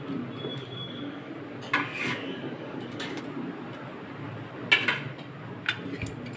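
A plastic colander and hands clattering against an aluminium pressure cooker pot as pieces of raw meat are tipped in. There are about six sharp, irregularly spaced knocks over a steady low hum.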